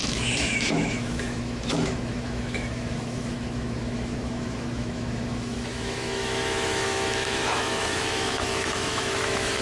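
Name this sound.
hair clippers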